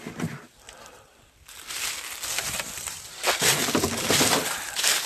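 Footsteps crunching and rustling through thick dry fallen leaves. There is a single knock about half a second in, then the steps grow louder and faster in the second half.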